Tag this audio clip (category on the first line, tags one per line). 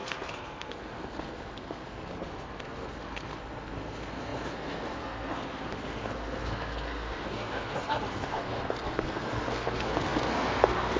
Soundscapes > Urban
cars
walking
traffic